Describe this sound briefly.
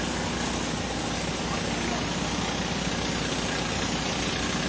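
A steady engine drone, like a motor idling, at an even level with no breaks.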